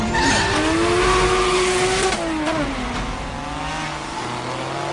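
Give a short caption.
Race car engines revving hard, their pitch climbing and falling with the throttle, with tyres squealing as the cars slide through a bend.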